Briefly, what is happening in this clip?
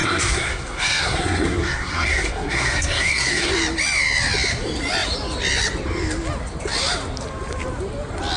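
A noisy chorus of birds: feral pigeons cooing over and over in low arched phrases, mixed with the harsh calls of black-headed gulls and higher chirps.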